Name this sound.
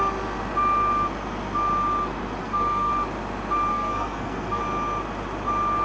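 back-up alarm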